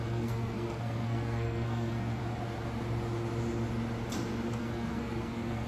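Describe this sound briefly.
Load bank test cabinet running with a steady electrical hum and fan noise: a low pitched hum with several overtones over a noisy whoosh.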